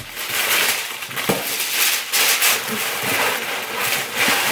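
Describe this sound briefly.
Tissue paper rustling and crinkling as it is handled and pulled out of a cardboard shipping box, with a few soft knocks of the cardboard.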